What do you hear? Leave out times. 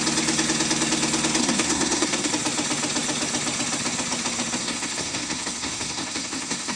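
Small single-cylinder model steam engine running on compressed air.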